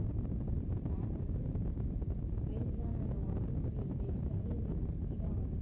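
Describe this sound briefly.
Rechargeable table fan running, its airflow buffeting the microphone as a steady low rumble of wind noise.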